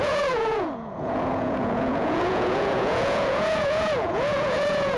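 FPV racing quadcopter's brushless motors and propellers whining loud and close, the pitch following the throttle: it drops low about a second in, then climbs back and wavers up and down.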